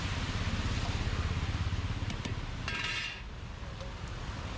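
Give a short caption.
A metal spoon stirring and scraping through cooked rice in a large metal pot, with a few clinks and scrapes against the pot's side, over a steady rushing noise.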